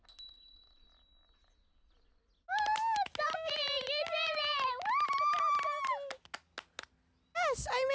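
A high voice calling out in long, drawn-out cheers, with sharp claps through it and a quick run of claps as it stops; the first couple of seconds are quiet.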